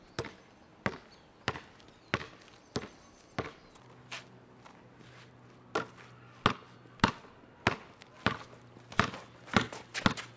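A basketball bouncing on a concrete court, dribbled in a steady rhythm of a little under two bounces a second; the bounces grow louder from about five seconds in.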